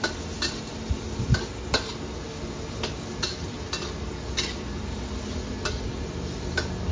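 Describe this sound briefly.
Metal spatula clanking and scraping against a wok as noodles are stir-fried.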